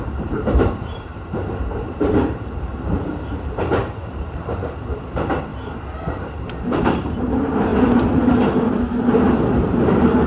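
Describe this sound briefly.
Electric commuter train running along the track, heard from inside the front car.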